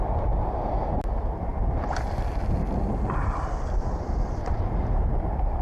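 Strong wind buffeting the microphone: a steady low rumble and rush, with a few faint clicks and a fainter hiss about one and a half seconds in.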